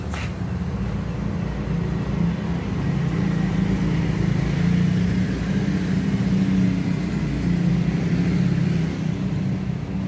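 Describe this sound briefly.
A vehicle engine accelerating, its pitch rising, from on board.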